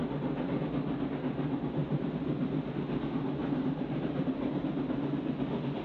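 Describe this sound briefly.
Everett Railroad No. 11 steam locomotive working steadily as it approaches.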